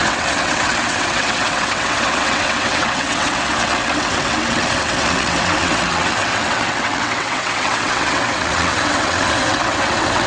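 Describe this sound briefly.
Scania R580 V8 diesel engine of a loaded timber truck and trailer pulling away and accelerating, its note rising in pitch several times as it works up through the gears.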